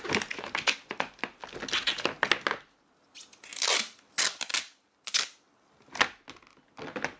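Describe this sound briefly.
Packing tape being worked onto the mesh-covered lid of a plastic storage box: bursts of ripping and crinkling from tape pulled and pressed down, in irregular spurts with short pauses. A few sharp clicks come from the plastic box being handled.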